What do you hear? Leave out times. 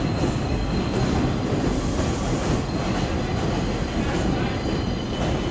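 New York City Subway train running along the platform.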